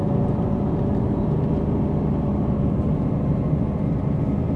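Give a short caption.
Steady engine hum and road noise inside a tour coach as it drives, a continuous low drone whose pitch shifts a little.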